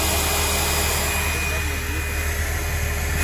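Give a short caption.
Corded electric drill running steadily with a whine as it bores holes through a fibreboard car parcel tray.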